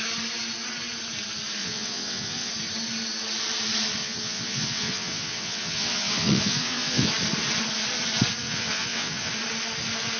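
Electric quadcopter's brushless motors and propellers lifting off and hovering, with a steady buzzing hum. A few low thumps come about two thirds of the way through.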